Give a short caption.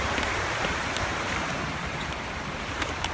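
Sea waves washing and breaking steadily among dark rounded boulders on a rocky shore, with a low wind rumble on the microphone.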